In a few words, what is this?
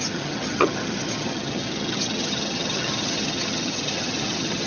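spray can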